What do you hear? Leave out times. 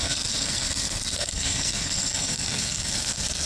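Chopped onion, sweet corn and tomato sizzling as they fry in an aluminium pot, a steady hiss.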